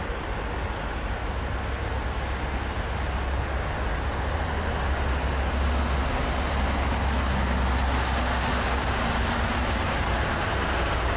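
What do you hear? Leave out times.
City street traffic.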